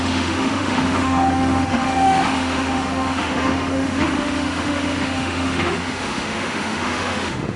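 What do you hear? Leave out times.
Blustery wind buffeting the microphone with a constant crackle, over the steady drone of tracked excavators' diesel engines at work.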